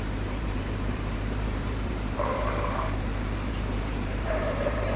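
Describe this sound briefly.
Steady motor hum and churning water from pond paddlewheel aerators, with a few sharp clicks.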